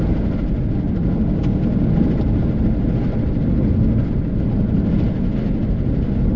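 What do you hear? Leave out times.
Steady low rumble of a car driving slowly on a gravel road, heard from inside the cabin.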